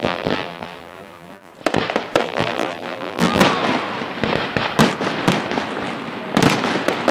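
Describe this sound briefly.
Aerial firework shells bursting, many sharp bangs over a continuous din. A few bangs come first.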